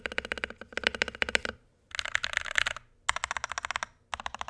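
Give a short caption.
Typing on an NK65 Milkshake Edition mechanical keyboard (aluminium plate, plastic case) with lubed and filmed NK Silk Yellow linear switches and Cherry PBT keycaps, on a deskmat.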